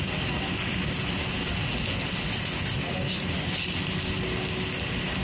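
Steady sizzling hiss of a hot flat griddle where fish is grilling on banana leaves, over a low background hum and faint chatter of a busy food court.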